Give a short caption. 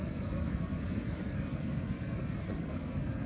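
Storm surf and wind noise. The first part is heard from inside a car.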